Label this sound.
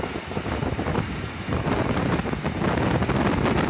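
dump truck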